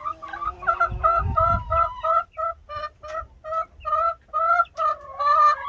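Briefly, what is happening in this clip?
Five-week-old chicks cheeping in quick runs of short, repeated peeps while they feed.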